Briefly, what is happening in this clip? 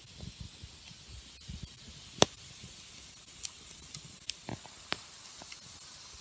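Wood campfire burning: a steady hiss with a scattering of sharp crackling pops.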